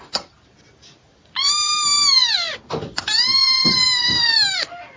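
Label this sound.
kitten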